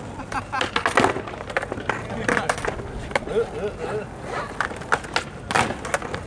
Rose Walk, The Level, Brighton, Vereinigtes Königreich - Brighton - the Level - Skater Park
In Brighton at the Level - a public skater park - the sounds of skating
soundmap international:
social ambiences, topographic field recordings
18 March, 12:45